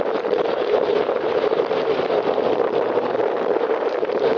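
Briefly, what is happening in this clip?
Steady rush of wind and road noise at a bicycle-mounted camera while riding along a street: an even noise that holds level, with no distinct events.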